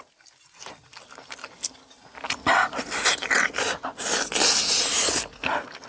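A person biting and chewing chunks of braised oxtail meat off the bone, with close-up crunching and mouth noises that are loudest in the middle.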